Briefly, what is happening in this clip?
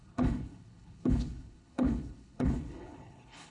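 Five sharp hammer blows on a small 3 V battery that has already burst and flared.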